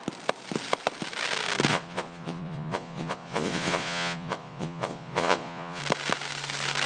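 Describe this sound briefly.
Consumer aerial fireworks going off in quick succession: many sharp reports from launches and bursting shells, with stretches of crackle between them.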